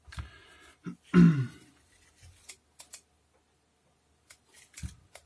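An amplifier circuit board being handled and turned over by hand on a cloth towel: soft rustling and a few light clicks and taps, with a short, loud vocal noise from the person about a second in.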